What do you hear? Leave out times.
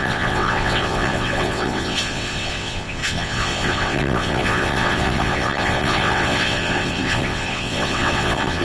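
Underwater pool noise heard through a camera housing: steady bubbling and gurgling from divers breathing through scuba regulators, with a few sharp clicks.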